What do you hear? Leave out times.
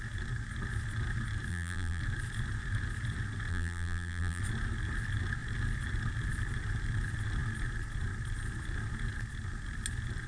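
Steady wind rumble on a handlebar-mounted camera's microphone, mixed with the roll of bicycle tyres on asphalt during a downhill ride: an even, low rumble with a constant hiss above it.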